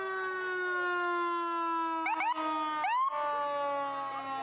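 Fire truck siren winding down in a long, slowly falling wail. A little past the middle, a few quick rising whoops cut in over it.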